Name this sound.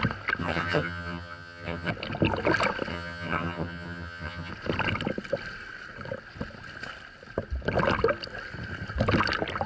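sea waves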